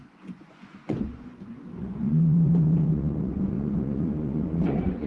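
2004 Saab 9-5 engine starting with difficulty: a click about a second in, brief cranking, then the engine catches about two seconds in and settles into a steady idle. It is running on petrol, before its LPG system switches over.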